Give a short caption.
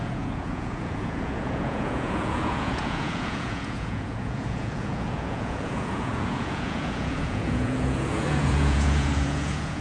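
Road traffic on a busy parkway: several cars pass one after another, each swelling and fading with its engine and tyre noise.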